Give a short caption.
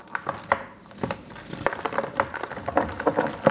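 Paint-coated blocks of reformed gym chalk being crushed and crumbled in bare hands.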